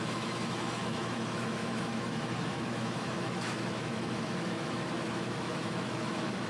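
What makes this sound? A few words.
machine noise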